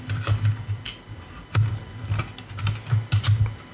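Metal pry tool working around the seam of a Hubsan Zino Pro drone's plastic top cover, making a series of small, irregular plastic clicks and taps as the cover is eased off.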